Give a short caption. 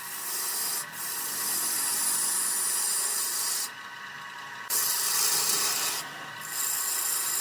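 Lathe turning tool scraping a spinning wooden vase, a rough hissing scrape that breaks off briefly several times as the tool is lifted. Underneath runs the lathe motor's steady whine.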